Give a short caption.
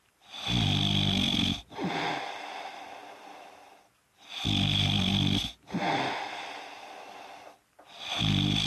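Someone snoring deeply in sleep.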